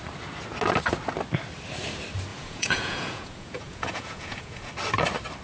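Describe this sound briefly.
Light handling noises from a cardboard display box being moved and set down.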